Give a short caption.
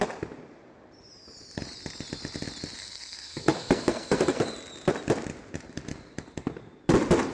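Consumer fireworks fired from the ground close by: rapid runs of sharp bangs and pops as multi-shot cakes send shots skyward, broken by stretches of high hissing crackle.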